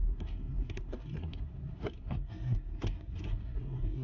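Steady low rumble of a moving car heard inside its cabin, with scattered sharp clicks and knocks.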